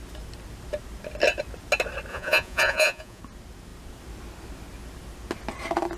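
Screw-top lid of a pickle jar being twisted open: a cluster of sharp clicks and clinks about one to three seconds in, then a few more clinks near the end.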